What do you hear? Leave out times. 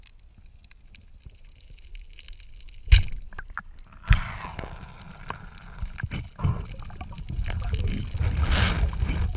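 Underwater water noise picked up by a camera below the surface: uneven gurgling and sloshing with stretches of low rumble, broken by a few sharp knocks.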